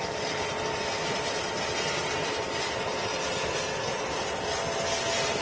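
Mesh belt heat-treatment furnace line for nails running: a loud, steady noise of machinery with a faint constant hum tone in it.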